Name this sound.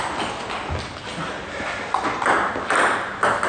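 table tennis ball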